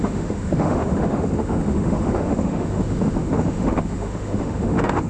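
Diesel engines of a JCB 3DX backhoe loader and a nearby tractor running, a steady low rumble, with wind buffeting the microphone and a few short rattles about four and a half seconds in.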